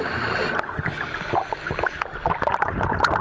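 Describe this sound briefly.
Scuba breathing heard underwater through the camera.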